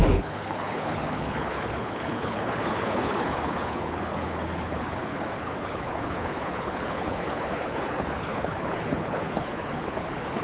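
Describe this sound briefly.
Steady deep rumble of a train carriage running on its rails, heard from inside.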